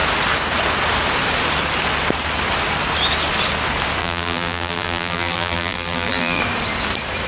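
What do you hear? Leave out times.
Hidden songbirds singing in short, repeated chirping phrases over the steady hiss of rain falling on the trees.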